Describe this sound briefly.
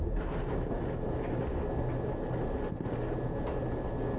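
Running noise inside a Kintetsu 8810-series field-chopper-controlled electric train: a steady rumble of wheels on rail, with a faint steady whine and a few light clicks.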